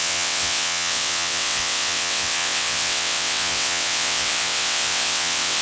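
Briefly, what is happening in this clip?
Steady, even rush of falling water from a branching waterfall about 22 m high.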